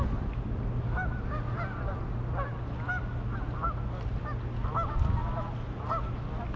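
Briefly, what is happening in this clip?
Canada geese honking, many short calls in quick succession, over a low steady rumble.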